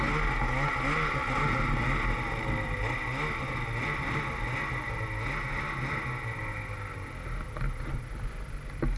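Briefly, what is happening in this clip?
Ski-Doo snowmobile engine running while the sled works through deep powder, its pitch wavering up and down.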